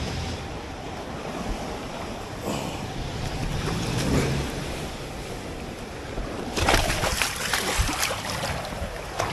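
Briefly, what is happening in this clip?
Sea water lapping and sloshing with wind on the microphone, a steady rush of noise.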